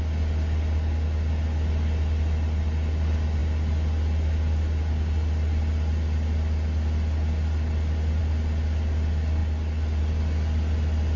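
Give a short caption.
Cessna 172's piston engine and propeller droning steadily in flight, heard from on board: a loud, unchanging low drone.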